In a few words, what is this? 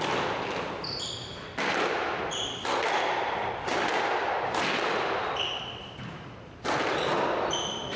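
squash ball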